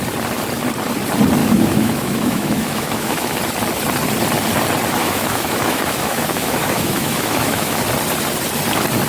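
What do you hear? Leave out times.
Heavy rain hissing steadily, with low rolls of thunder swelling up several times.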